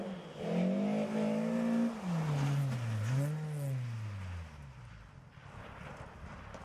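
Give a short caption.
Volvo 940 rally car on a gravel hillclimb, its engine revving up and falling back again and again through gear changes as it drives hard up the course.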